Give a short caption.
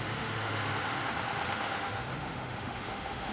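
Flatbed truck engine running as the truck drives.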